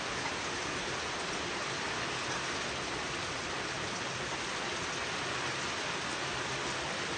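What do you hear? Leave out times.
Steady rain falling on a small pond's water and the wet stones around it, an even hiss of many drops.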